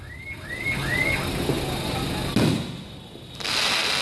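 Aerial fireworks: one sharp shell burst about two and a half seconds in, then a hissing rush near the end.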